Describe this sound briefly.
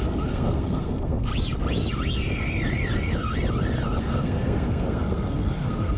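Heavy wind noise buffeting the microphone over the wash of rough water around a boat.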